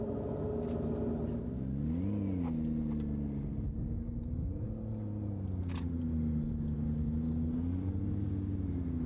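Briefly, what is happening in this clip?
McLaren P1's twin-turbo V8 running at low speed, with several short blips of the throttle that raise and drop the engine note.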